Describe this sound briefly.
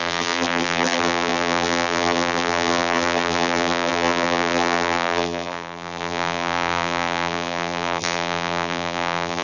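Steady rushing noise of large gas burners firing under big cooking pots.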